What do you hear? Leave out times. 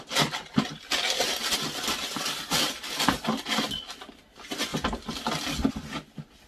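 Paper rustling and crinkling with quick light knocks as a sneaker and its shoebox are handled.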